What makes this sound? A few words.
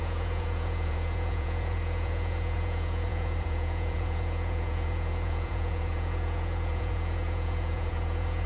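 car engine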